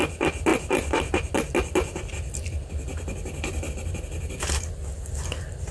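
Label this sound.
touchstone scraping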